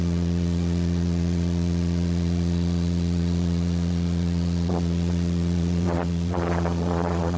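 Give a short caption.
Pressure washer running steadily, a constant mechanical hum with the hiss of the water jet spraying a concrete wall.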